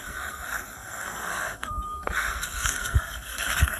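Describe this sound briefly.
Kinetic sand being scraped and smoothed with a plastic scraper in a dish: a soft, gritty scraping in several strokes, with a few small clicks and light knocks.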